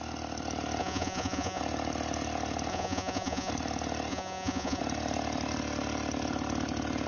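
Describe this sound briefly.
Two-stroke chainsaw running at high revs while ripping lengthwise along a log. Its engine note wavers up and down as the chain loads and frees in the cut, over a steady hiss.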